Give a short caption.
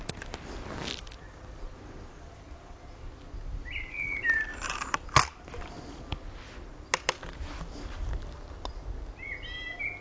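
Remington Express break-barrel .177 spring-piston air rifle being handled and fired: sharp clicks as it is cocked and the barrel is snapped shut.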